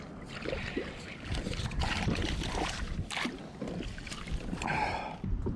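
Hooked largemouth bass splashing and thrashing at the surface beside a kayak as it is reeled in and scooped into a landing net, with water sloshing and irregular knocks and clicks of the tackle and net.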